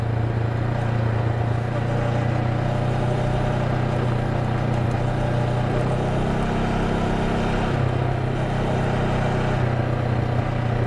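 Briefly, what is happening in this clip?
Honda Rebel 500's parallel-twin engine running steadily while riding, with a low, even exhaust note.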